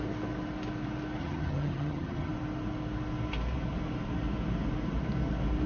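Steady mechanical hum of a lift car travelling, with a faint steady tone that cuts off about halfway through and a sharp click just after the start.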